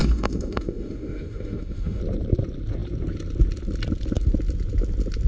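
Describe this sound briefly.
Underwater sound through a speargun-mounted camera: a steady low rush of water with scattered small clicks.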